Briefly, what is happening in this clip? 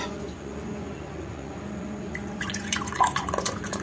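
Thick falooda milk being poured from a pot into a glass.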